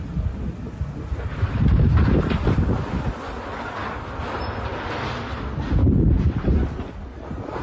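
Wind buffeting the microphone in loud gusts, strongest about two seconds in and again about six seconds in.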